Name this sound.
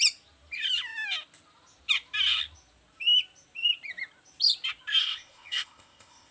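shrike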